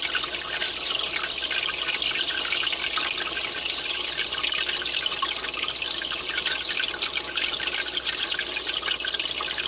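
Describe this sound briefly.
Aquarium water trickling and splashing steadily, a fine hiss with many small drips.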